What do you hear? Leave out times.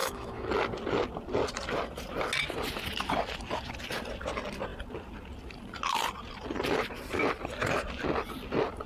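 Close-up eating sounds: a person chewing and biting a mouthful of noodles, in irregular short bursts with a few sharper clicks.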